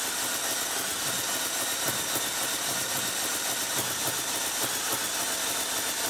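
Carburetted engine with a belt-driven camshaft geared to turn twice per crankshaft turn, turning over on the starter with the throttle worked by hand, with irregular knocks standing out. It will not run: the valves open far too often.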